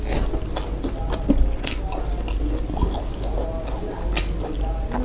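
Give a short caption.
A person chewing paratha with egg tadka by mouth close to the microphone, with frequent short clicks from chewing throughout.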